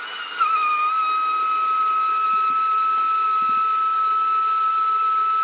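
Countertop blender motor running at high speed while blending a thick protein shake, a steady high whine over a whirring hiss. The pitch dips slightly about half a second in, then holds steady.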